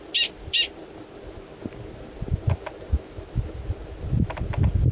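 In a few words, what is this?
prairie dog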